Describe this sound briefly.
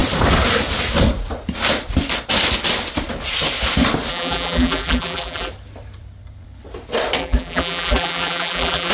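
Plastic packaging bag crinkling and rustling as it is handled and pulled, mixed with cardboard scraping and frequent light thumps and knocks, with two short quiet breaks.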